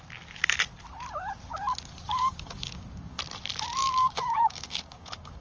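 Backyard hens pecking and tearing at lettuce leaves, with many crisp snapping and crunching sounds. Several short hen calls come in a cluster early on, and a longer call about four seconds in.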